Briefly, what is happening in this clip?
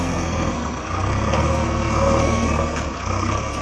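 JCB 3DX backhoe loader's four-cylinder diesel engine running under hydraulic load as the backhoe digs, its note rising and falling.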